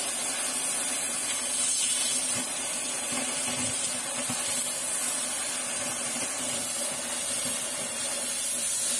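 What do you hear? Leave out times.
Victor oxy-fuel cutting torch hissing steadily as it cuts through 30 mm Hardox steel plate.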